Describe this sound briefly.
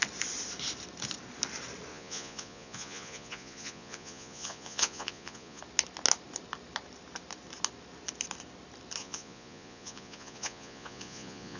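A sheet of origami paper being folded and creased by hand: crinkling and crisp crackles of stiff paper.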